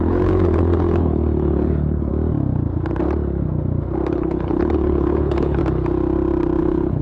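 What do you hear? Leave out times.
Trail motorcycle engine revving up and down under changing throttle.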